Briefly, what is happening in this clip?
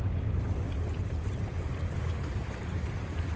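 Fast-flowing river water rushing and churning along the bank, with wind buffeting the microphone in a steady low rumble.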